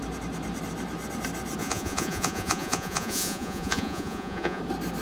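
Colouring tool rubbing on paper as an area of the drawing is coloured in with light brown: a faint, steady run of quick scratchy strokes, with a few sharper ticks in the middle.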